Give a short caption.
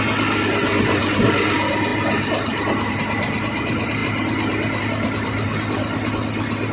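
An engine running steadily at an even, unchanging speed.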